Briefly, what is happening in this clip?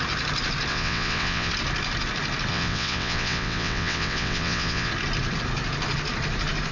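Hay bale elevator running, its chain and slats clattering steadily as it carries square hay bales up the incline.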